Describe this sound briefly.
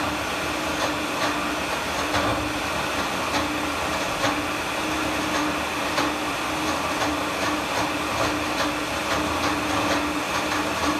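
Countertop electric blender running steadily, its motor hum and the whir of the blending jar holding one even pitch throughout.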